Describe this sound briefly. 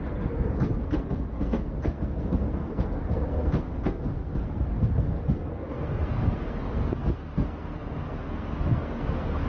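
DART electric commuter train pulling out and running past.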